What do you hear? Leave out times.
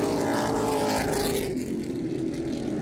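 Race car engines at speed, several cars together.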